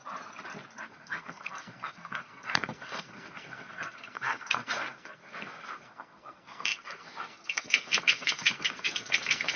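Two soft-coated wheaten terriers play-fighting in snow, panting and scuffling. Near the end comes a quicker run of sharp, rapid sounds, several a second.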